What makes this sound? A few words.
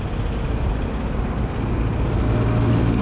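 diesel generator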